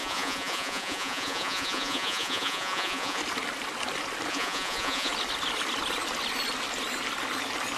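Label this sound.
noise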